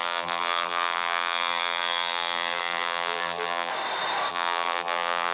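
Loud, echoing din of a busy volleyball gym: many overlapping voices, with a few sharp hits of the ball.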